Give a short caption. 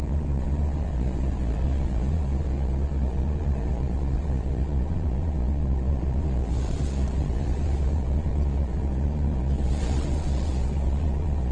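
Ferry's engine rumbling steadily, heard on board while under way. Faint short hisses, like wind or water, rise a few times over the rumble.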